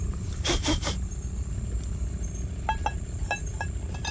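Metal cookware being handled with a clip-on pot-gripper handle: a quick run of clinks and scrapes about a second in, then several light metallic taps that ring briefly, over a steady low background hum.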